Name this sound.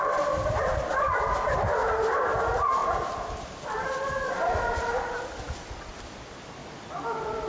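hunting dogs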